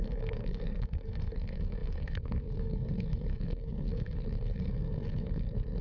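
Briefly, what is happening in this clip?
Loud, steady wind rumble on a bike-mounted camera's microphone as a road bicycle is ridden along a wet street, with a steady hum underneath.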